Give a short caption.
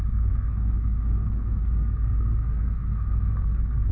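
Steady wind noise over the microphone of a camera mounted on a moving motorbike, with the bike's engine running at an even pace underneath.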